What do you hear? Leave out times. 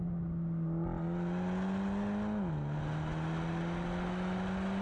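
Remus Race exhaust on a Mini John Cooper Works Clubman's 2.0-litre turbocharged four-cylinder, heard at the tailpipe as the car accelerates.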